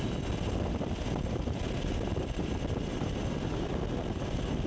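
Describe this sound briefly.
UH-60 Black Hawk helicopter in flight, heard from on board: a steady drone of the main rotor and twin turboshaft engines, with a faint high whine held over it.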